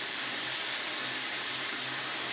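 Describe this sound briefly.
Hot water pouring from a bath tap into a freestanding bathtub as it fills.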